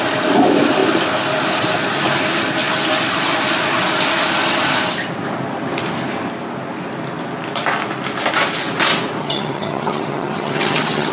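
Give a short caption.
Kitchen tap running onto finely shredded daikon radish in a plastic colander set in a steel bowl.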